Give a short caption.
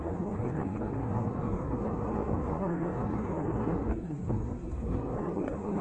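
Wind rushing over the microphone of a camera on a moving e-bike.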